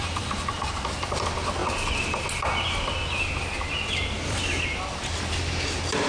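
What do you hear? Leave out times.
Handling noises at an outboard lower unit gearcase: a few sharp knocks and clicks as the plastic oil-pump tube is pulled off and a screwdriver works at the fill hole, over a steady low hum. Birds chirp in the background.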